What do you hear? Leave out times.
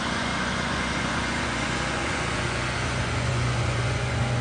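Wilcraft ice-fishing machine's engine idling steadily.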